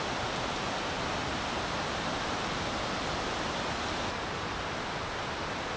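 Pork-belly-wrapped asparagus frying in a cast iron skillet: a steady sizzling hiss that becomes slightly quieter about two-thirds of the way in.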